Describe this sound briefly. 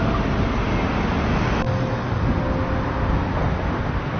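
Steady outdoor street ambience with a continuous low rumble.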